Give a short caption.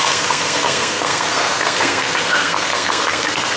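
Hot oil faintly sizzling and crackling around wheat-flour biscuits deep-frying in a pan over a low flame, a steady patter of small pops.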